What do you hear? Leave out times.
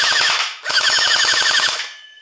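Cosmox Toys Sirius battery-powered gel ball blaster firing full-auto: a fast, even stream of shots over its motor whine.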